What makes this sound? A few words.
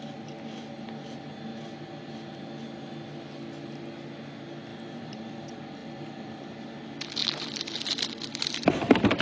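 plastic wrapper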